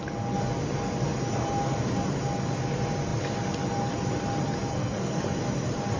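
Liquid poured in a steady stream from a ladle into bowls of sour soup, a continuous rushing splash with a faint steady whine above it.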